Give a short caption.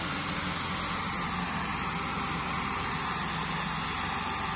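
Diesel engines of a Massey Ferguson 385 and a Fiat 640 tractor running hard together under heavy load, towing a stuck, loaded sugarcane trolley; a steady, unbroken engine drone.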